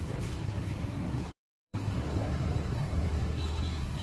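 Steady low rumble of street traffic, with the sound cutting out completely for a moment about one and a half seconds in.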